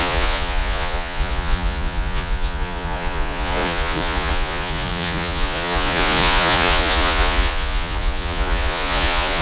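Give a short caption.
Sportfishing boat's engine running with a steady low hum under the rush and slap of water along the hull and wind on the microphone.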